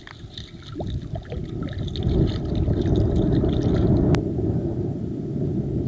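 Shallow seawater sloshing and splashing close by, with fish thrashing at the surface on a rope stringer, over a low wind rumble on the microphone that swells midway. A single sharp click about four seconds in.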